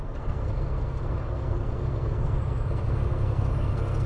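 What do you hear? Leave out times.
Peterbilt 389 semi truck's diesel engine running steadily at highway speed, with road noise.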